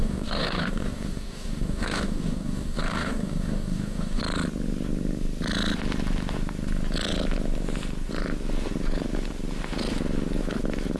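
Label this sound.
cat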